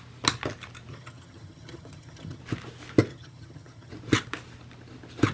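Scattered sharp clicks and light taps of a metal drill bit being twisted by hand in a hole in thick book board, to burr the hole out, over a low steady hum. There are about half a dozen clicks, the loudest about three seconds in.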